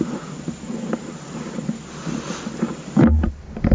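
Handling noise from a hand-held camera carried through a wooden house: soft irregular knocks, then about three seconds in a loud muffled rumble as the microphone is brushed, followed by a couple of thumps.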